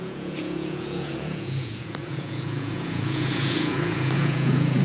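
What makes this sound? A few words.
vehicle engine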